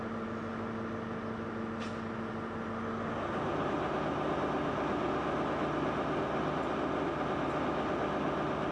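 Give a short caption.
Diesel train engines running steadily as a CrossCountry Class 170 Turbostar diesel multiple unit moves slowly through the station.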